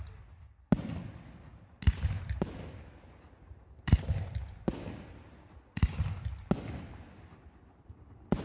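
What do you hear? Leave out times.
Aerial firework shells bursting overhead.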